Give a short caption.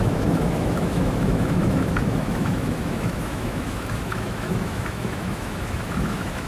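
Steady rain with a low rolling thunder rumble underneath and scattered drop ticks.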